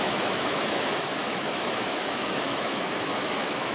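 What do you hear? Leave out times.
Omanawa Falls, a waterfall plunging into its pool: a steady rush of falling water.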